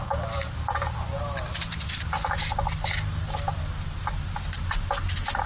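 Kitchen knife cutting through a raw onion held in the hand: a run of quick, irregular crisp clicks as the blade scores and chops the onion, with diced pieces dropping into a pot.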